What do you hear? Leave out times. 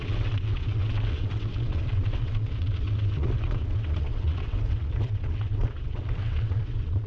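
Wind buffeting a camera microphone on a moving bicycle: a constant heavy rumble.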